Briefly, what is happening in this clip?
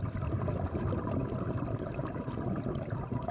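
Scuba diver's regulator breathing heard through an underwater camera.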